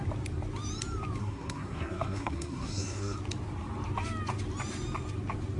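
A kitten mewing in a series of short, high, arched cries, about one a second, with small clicks in between, over a steady low hum.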